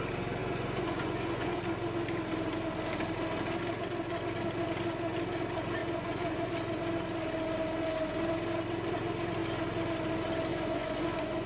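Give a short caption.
Walk-behind chain trencher's engine running steadily as the digging chain cuts a trench through lawn soil.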